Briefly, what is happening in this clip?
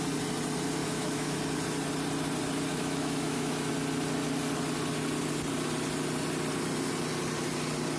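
Pressure washer engine running steadily.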